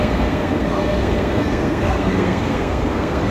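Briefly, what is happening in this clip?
Steady city street noise: a continuous rumble of road traffic with the voices of a crowd of passers-by mixed in.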